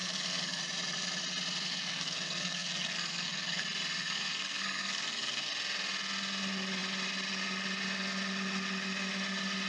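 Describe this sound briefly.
Wood lathe running while a gouge takes a light finish cut on spinning spalted beech: a loud, steady hiss of the cut over the lathe's hum. The finish cut cleans up soft, punky spalted wood.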